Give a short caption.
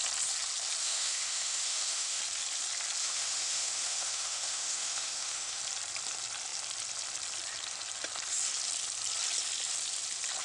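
Fish slices frying in hot oil in a wok, a loud, steady sizzle.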